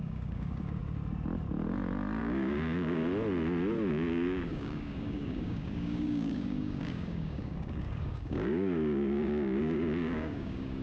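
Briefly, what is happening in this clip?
Motocross bike engine heard from on board, revving up and falling back again and again, with sudden drops in pitch as the throttle is closed or a gear is changed.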